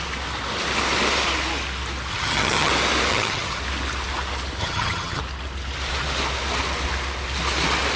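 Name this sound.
sea waves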